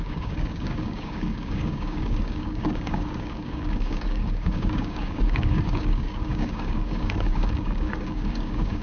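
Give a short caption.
Mountain bike rolling along a dirt trail.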